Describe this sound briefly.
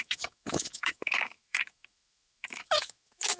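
A clear plastic food container being cut by hand: a utility knife scraping and scoring the plastic in short strokes.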